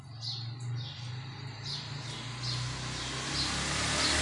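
A motor vehicle's engine running with a steady low hum, its noise swelling toward the end as it passes close by, with small birds chirping now and then.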